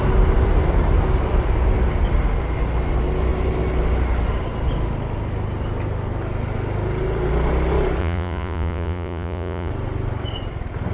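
Yamaha Mio i 125 scooter's single-cylinder engine running as it rides along, with steady road and wind noise.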